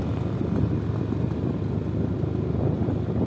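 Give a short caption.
Steady low rumble of a moving vehicle's engine and tyres, heard from on board while travelling along the road.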